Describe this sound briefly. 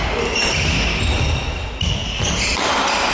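Badminton singles rally: several sharp racket hits on the shuttlecock, with shoes squeaking on the court floor between them.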